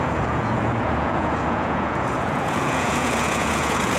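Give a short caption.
Phantom Brew Haha fountain firework burning low with a steady rushing noise.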